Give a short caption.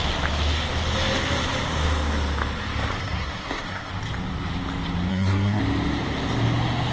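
Road traffic passing on a wet, slushy street.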